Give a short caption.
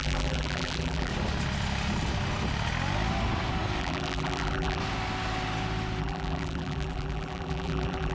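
Green Climber LV600 remote-controlled slope mower running steadily, its Kohler engine and flail mulching head turning.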